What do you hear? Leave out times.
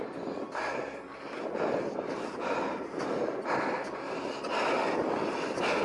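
Wind buffeting a camera's microphone: an uneven rushing noise that rises and falls.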